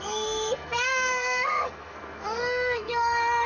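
A young girl singing in a high voice: four long held notes with short breaks between them, the second sliding up in pitch at its end.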